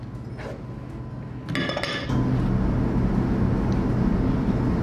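Utensils clinking against a mixing bowl and cake pans, with a brighter ringing clink just before two seconds in. Then a steady low mechanical hum starts and continues, louder than the clinks.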